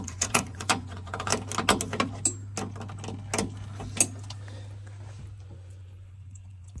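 Spanner clicking against the brass drain-off fitting on a combi boiler's filling loop as it is turned to open the drain, a run of irregular sharp clicks that stops about three and a half seconds in.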